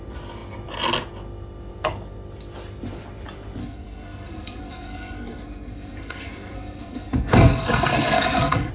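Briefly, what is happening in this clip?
Chopped garlic tipped into a non-stick wok of olive oil.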